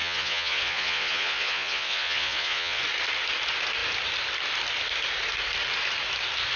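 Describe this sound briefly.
HO-scale model train, an SBB Re 4/4 IV locomotive model hauling passenger coaches, running along the track.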